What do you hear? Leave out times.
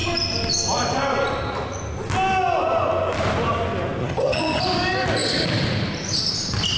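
A live indoor basketball game: the ball bouncing on the hardwood court, sneakers squeaking, and players calling out to each other, all echoing in a large gymnasium.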